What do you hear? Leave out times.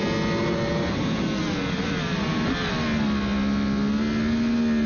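Yamaha YZF-R1 superbike's inline-four engine at racing revs, its pitch falling as the rider brakes and downshifts for corners and climbing again under hard acceleration, over a steady rush of wind.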